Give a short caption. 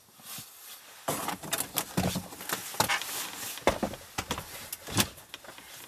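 Rustling and shuffling of fabric bedding being unrolled and handled in a small room.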